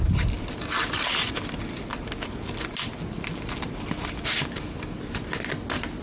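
White paper wrapping being torn and crumpled by hand: scattered short rustles and rips, with one sharp click about three seconds in.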